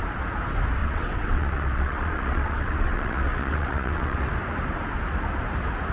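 Wind buffeting the microphone: a steady, fluttering low rumble under a constant rushing hiss.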